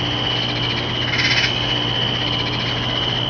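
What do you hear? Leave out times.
Backyard summer-night chorus.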